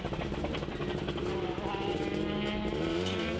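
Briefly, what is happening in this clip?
Rally cars' turbocharged four-cylinder engines being driven hard, revving up and dropping back again and again as they accelerate, shift and brake for corners.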